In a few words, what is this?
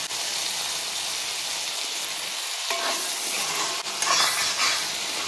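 frying food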